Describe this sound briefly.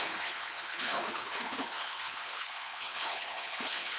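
Chicken curry sizzling in a steel kadai while a metal spatula stirs and scrapes it.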